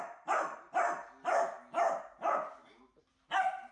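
A dog barking in play, seven quick barks in a row at about two a second, then a short pause and one more bark near the end.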